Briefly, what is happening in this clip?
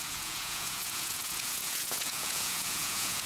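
A manganese dioxide and iron oxide thermite mix reacting to make high-carbon ferromanganese.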